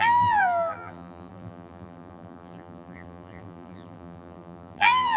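Golden jackal calling: two short wailing cries about five seconds apart, each rising briefly and then sliding down in pitch.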